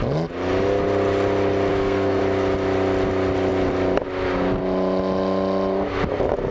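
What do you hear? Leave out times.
Exhaust note of a BMW E90 328i's straight-six through a custom sport exhaust, heard right at the tailpipes while driving.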